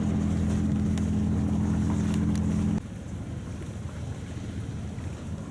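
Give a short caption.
Crawler crane's engine running loud and steady under load as the grab hoists scrap iron.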